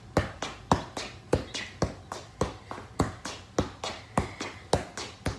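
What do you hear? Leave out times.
A football being juggled on the feet.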